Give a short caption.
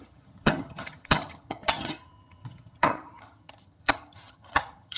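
Glass jar and metal cup handled with clinks and knocks.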